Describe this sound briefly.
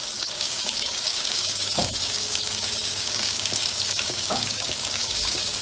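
Batter-coated chicken strips deep-frying in hot oil over medium heat: a steady, even sizzle.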